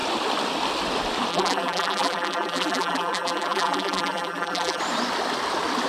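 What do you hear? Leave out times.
Creek water rushing steadily over a low ledge into a shallow riffle, a constant splashing hiss.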